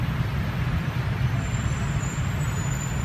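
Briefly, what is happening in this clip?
Steady low rumble of vehicle engine and road noise.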